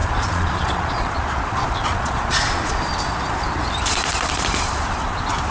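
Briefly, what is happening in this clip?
A puppy scuffling with a large stuffed teddy bear on grass and dirt.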